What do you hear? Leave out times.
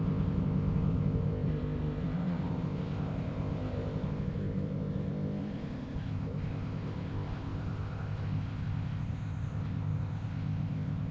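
Car engine running hard on a track lap.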